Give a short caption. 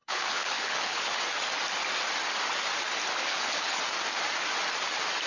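Heavy rain falling steadily: a dense, even hiss with scattered sharper drop ticks.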